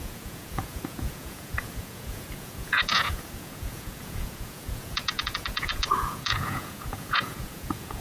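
Sharp clicks and ticks of fishing tackle and line being handled while a grouper is unhooked, with a quick run of about ten clicks around five and a half seconds in and a few single clicks after.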